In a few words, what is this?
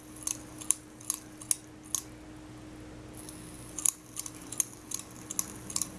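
fidget spinner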